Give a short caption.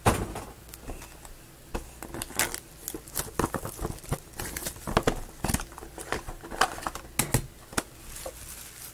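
Hands opening shrink-wrapped trading-card boxes. The plastic wrap crinkles and tears, and cardboard and cards are handled in a quick, irregular run of rustles and clicks.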